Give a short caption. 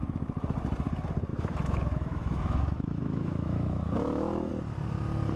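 Honda CRF250F's single-cylinder four-stroke engine ridden off-road, its revs rising and falling continually as the throttle is worked over rough ground.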